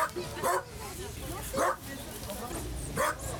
Sound effects > Animals
There was an angry dog barking in the street, voices can be heard in the background